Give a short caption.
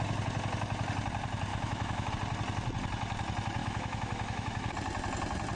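Two-wheel walking tractor's single-cylinder diesel engine running steadily with a fast, even clatter as the tiller works through a flooded rice paddy.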